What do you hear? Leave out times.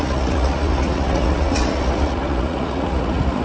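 Tap water splashing into a stainless steel bowl in a steel sink.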